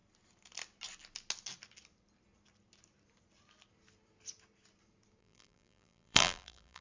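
Kitchen shears snipping through the shell of a cooked lobster tail: a quick run of crisp crunching snips about half a second in, a lone click near the middle, then one loud sharp crack of shell near the end, the loudest sound of all.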